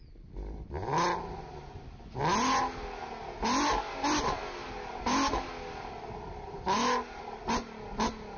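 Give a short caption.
Volkswagen Golf R32 Mk5's 3.2-litre VR6 idling.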